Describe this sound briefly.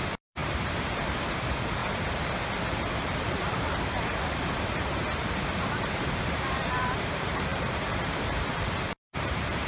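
Deep, even rushing of Niagara's Horseshoe Falls heard from the brink: heavy water pouring over the crest and churning rapids.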